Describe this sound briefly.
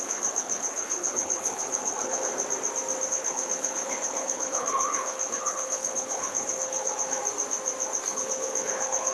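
An insect trills without a break at a high, steady pitch, in a fast, even pulse, over faint background sounds.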